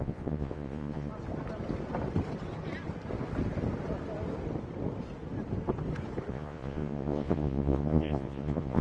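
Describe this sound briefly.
Wind buffeting the microphone over sea water splashing and slapping around an inflatable boat as swimmers are pulled aboard, with voices calling out now and then.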